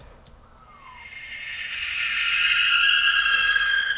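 Cinematic sound-design drone effect: after about a second of near silence, a high, ringing cluster of steady tones fades in and swells gradually louder.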